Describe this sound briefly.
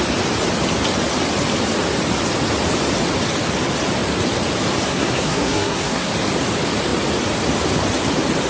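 Fast-flowing muddy floodwater rushing in a torrent, a steady loud noise.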